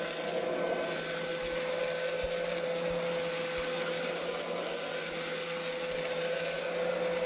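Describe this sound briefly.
Comfyer 22.2V cordless stick vacuum running on high power, a steady motor whine, as its floor head sucks up dirt, sand and small rocks from a concrete floor.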